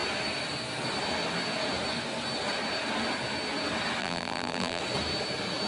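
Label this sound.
vacuum cleaner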